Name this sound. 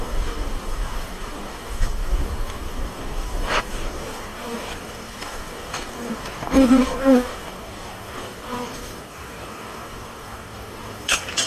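honeybees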